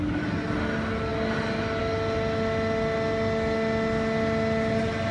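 Fully automatic horizontal hydraulic waste-paper baler running: a steady machine drone with several steady whining tones that set in about half a second in.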